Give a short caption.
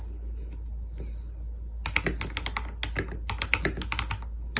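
Mechanical keyboard with a tape-modded spacebar: a few scattered clicks.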